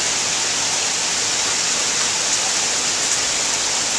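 Steady rain falling, an even hiss with no thunder or other sudden sounds.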